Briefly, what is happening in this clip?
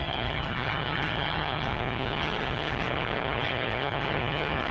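Twin-engine jet noise from four F/A-18F Super Hornets flying overhead in formation: a loud, steady rush of turbofan sound.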